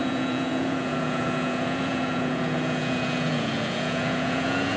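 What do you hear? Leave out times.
Heavy diesel engines of a Krone Big X V12 self-propelled forage harvester and a silage truck running in the field.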